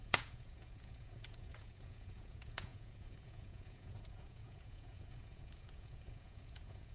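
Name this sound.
crackling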